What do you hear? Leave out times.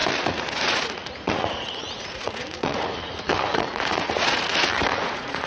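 Aerial fireworks bursting: rapid sharp pops and crackling.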